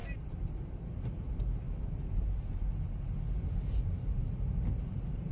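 Low, steady rumble of wind buffeting the microphone in a snowstorm.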